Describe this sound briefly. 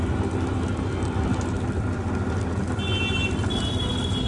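Sugarcane crushing machine running, a steady low mechanical drone.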